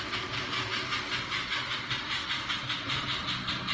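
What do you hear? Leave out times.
N scale Kato GS-4 Daylight steam locomotive's DCC sound decoder playing steam exhaust chuffs with hiss through its small onboard speaker, in a steady, quick rhythm.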